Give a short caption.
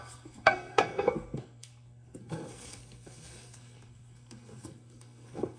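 Nonstick cookware and kitchen utensils being unpacked from a cardboard box: pans and utensils knocking and clinking against each other, with plastic wrapping rustling between the knocks.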